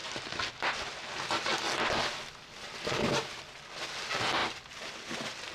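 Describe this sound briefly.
Plastic bubble wrap rustling and crinkling as it is pulled open by hand.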